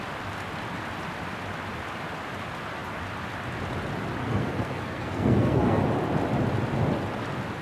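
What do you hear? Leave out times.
Heavy rain falling steadily on garden foliage and paving, with thunder rumbling.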